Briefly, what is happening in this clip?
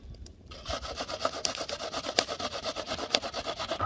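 A peeled onion being grated on a stainless-steel box grater in quick rasping strokes.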